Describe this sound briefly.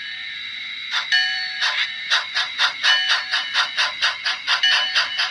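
Sound decoder of a Bachmann On30 Climax model steam locomotive playing through its small onboard speaker: a single bell strike.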